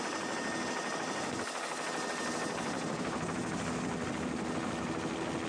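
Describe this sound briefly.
Helicopter rotor and engine noise heard from the open, doors-off cabin as it hovers just above the landing pad, a steady loud rush with a few steady tones running through it.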